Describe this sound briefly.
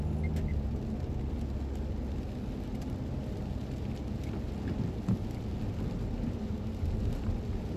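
Low, steady engine and road rumble heard from inside a car driving on a wet highway.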